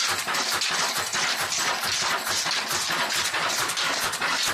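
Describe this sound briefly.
Old Ruston Hornsby diesel engine running steadily, with a dense rapid clatter, while belted to a flour mill.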